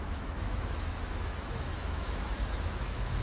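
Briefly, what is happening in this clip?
Outdoor ambience: a steady low rumble.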